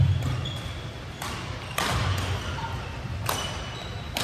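Badminton doubles rally: several sharp racket strikes on the shuttlecock at uneven intervals, with short high shoe squeaks and footfalls on the court floor.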